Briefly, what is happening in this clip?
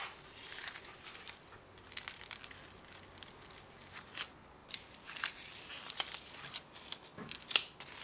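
Clinks, taps and scrapes of hand tools working candy on a work surface during handmade hard-candy making.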